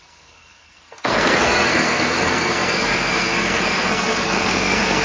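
Countertop blender switched on about half a second in, its motor then running steadily as it purées a full jar of chopped bell peppers, tomatoes and onions.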